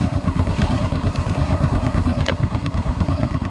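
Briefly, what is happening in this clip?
Motorcycle engine running with a fast, even exhaust beat.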